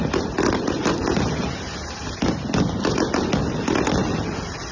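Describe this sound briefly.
Fireworks display: a rapid, irregular string of bangs and crackling.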